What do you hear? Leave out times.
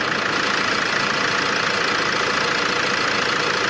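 Old Mercedes Sprinter van engine idling steadily, heard close up under the open bonnet, just after a restart with newly replaced fuel lines.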